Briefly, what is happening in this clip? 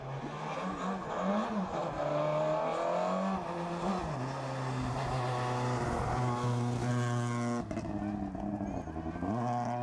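Rally cars passing one after another through the stage in a series of cuts. Their engines rev hard, with the pitch repeatedly climbing and dropping through gear changes and lifts off the throttle.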